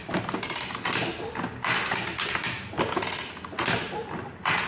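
The bare mechanism of a 1916 Burroughs Class 3 adding machine clicking and clattering as it is worked by hand, in irregular bursts of metal clicks with one sharp, loud click about two seconds in.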